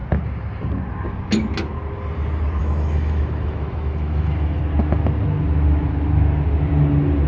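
An engine running steadily, its low hum growing gradually louder. About one and a half seconds in, a couple of sharp metal clunks as the baler's hinged top shield over the knotters is swung open.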